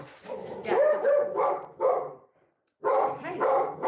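Pet dogs barking repeatedly in quick runs of loud barks, stopping briefly a little over two seconds in before starting again. It is alert barking at a neighbour's dog being walked past outside.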